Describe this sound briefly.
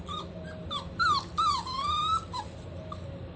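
German Shorthaired Pointer puppies, about five weeks old, whimpering and whining in short, high calls that bend up and down, in two bouts of several calls each. A steady low hum runs underneath.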